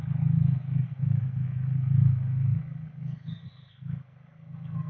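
Low, steady rumble of an engine running, which eases off between about three and five seconds in and then returns.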